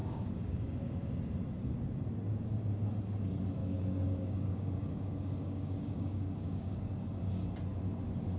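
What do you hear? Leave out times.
Berlin S-Bahn class 483 electric train heard from inside, running between stations: a steady rumble of wheels and running gear with an electric motor whine.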